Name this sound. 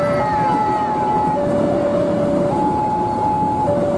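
level crossing alarm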